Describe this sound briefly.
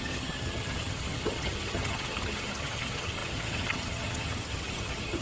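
Chopped tomatoes, sweet peppers and scallions sizzling steadily in a metal frying pan.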